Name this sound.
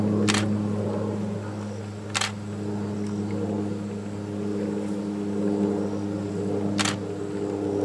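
camera shutter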